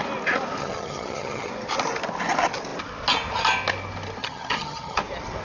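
Skateboards on a concrete skatepark: a sharp clack as a board meets a metal handrail, then wheels rolling with several more sharp clacks of boards popping and landing.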